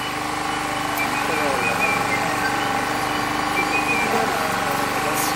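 A steady machine-like hum made of several held tones, with faint voices talking over it.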